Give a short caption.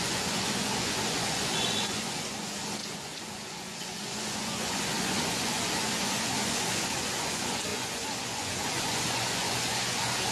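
Heavy rain pouring onto a flooded city street, a steady hiss, with vehicles driving through it and their tyres swishing on the wet road.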